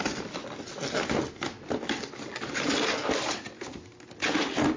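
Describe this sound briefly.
Cardboard box and clear plastic blister packaging being handled and opened: many irregular clicks, knocks and rustles.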